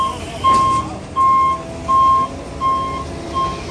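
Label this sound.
reversing beeper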